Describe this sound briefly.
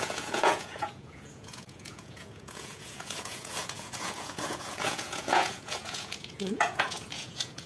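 Kitchen knife sawing through the crisp fried breadcrumb crust of sausage-filled bread rolls with a crackling crunch.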